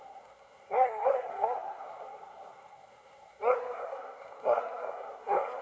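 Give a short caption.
Karelian Bear Dog barking at bay at a bear: about fifteen loud, irregular barks, some single and some in quick runs of two or three, each trailing off in a long fading echo.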